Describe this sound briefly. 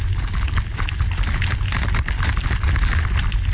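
Wind buffeting the microphone as a steady low rumble, over the crunch and rattle of bicycle tyres rolling on a gravel trail.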